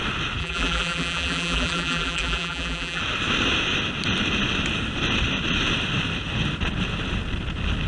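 Wind rumbling and buffeting on the microphone, with a steady high hiss above it.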